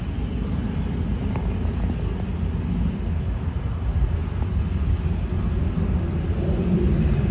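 Cessna 208B Grand Caravan's Pratt & Whitney PT6A turboprop running as the aircraft taxis: a steady low rumble that grows a little louder near the end as it comes closer.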